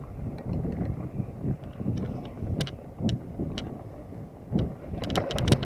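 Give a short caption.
Mountain bike rolling along a dirt trail: a steady low rumble of tyres and wind on the microphone.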